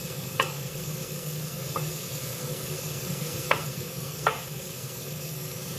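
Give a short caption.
A chef's knife slicing button mushrooms on a wooden cutting board: sharp knocks of the blade on the board at an uneven pace, over a steady hum.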